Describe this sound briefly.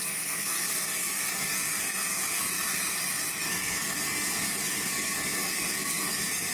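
Large sawmill band saw running steadily while it resaws a teak plank, with a continuous high whine over the machine noise.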